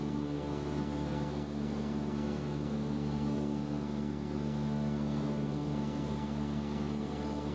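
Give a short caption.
The Cessna 172R's four-cylinder Lycoming engine and propeller droning steadily in flight, heard from inside the cabin.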